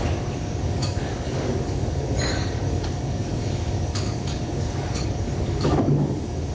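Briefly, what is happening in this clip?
A steady low rumble of room noise with scattered light clinks of spoons against bowls and dishes as people eat.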